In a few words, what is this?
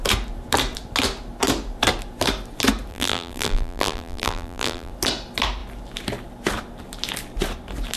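slime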